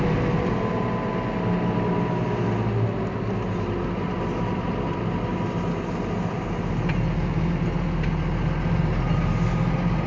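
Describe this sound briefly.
An engine running steadily.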